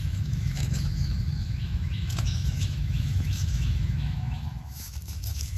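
Dry leaves crackling and rustling as a small knife digs a wild mushroom out of the forest floor, over a low rumble of wind or handling on the microphone. In the background a creature repeats a short falling chirp about twice a second, stopping about halfway through.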